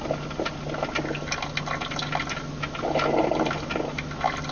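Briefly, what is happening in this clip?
Black & Decker single-serve coffee maker brewing, its water gurgling and sputtering in irregular bursts over a steady low hum.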